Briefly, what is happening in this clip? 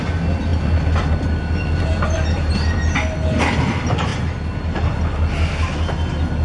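Freight cars rolling slowly on rails with high wheel squeals and occasional clanks, under a low diesel locomotive rumble.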